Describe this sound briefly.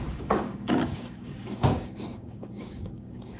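Stainless steel pedal-operated trash can being used.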